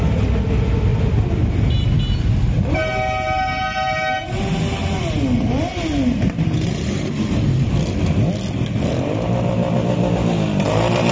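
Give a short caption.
A procession of motorcycles riding slowly past one after another, their engines rising and falling in pitch as riders blip the throttle.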